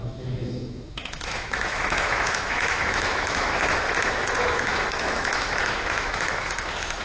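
Audience applauding, starting about half a second in and dying away just before the end, with single sharp claps standing out from the crowd.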